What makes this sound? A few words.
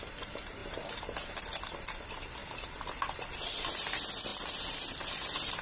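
frying oil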